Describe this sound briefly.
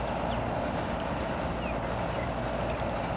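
Steady, high-pitched insect chorus over a low background rumble.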